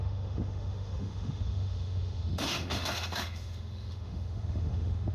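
Tow-hook load-test rig under heavy strap tension, with a steady low hum. About two and a half seconds in comes a sudden clatter of sharp metallic clanks and clinks lasting just under a second, as the Schweizer tow hook lets go under load.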